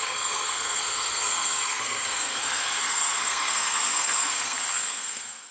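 Loud, steady machine noise with a high whine from a motorized tool running in the room. It fades out about a second before the end.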